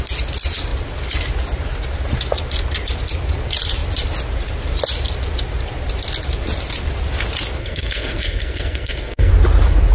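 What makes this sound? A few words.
footsteps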